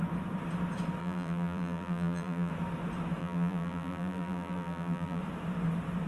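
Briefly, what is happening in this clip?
Running noise inside a Sapporo Tozai Line subway car, a rubber-tyred train, travelling at steady speed through the tunnel. A continuous low hum, even in level, carries a faint higher tone above it.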